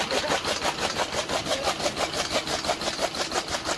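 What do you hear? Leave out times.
Tractor-PTO-driven flywheel chaff cutter chopping green fodder.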